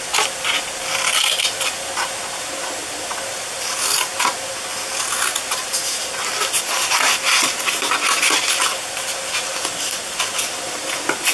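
Small scissors snipping short slits into cardstock: a series of separate, crisp snips with pauses between, the sharpest a little past halfway through.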